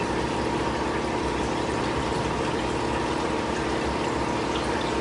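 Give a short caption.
Aquarium filter running: a steady trickle and splash of circulating water with a steady hum underneath.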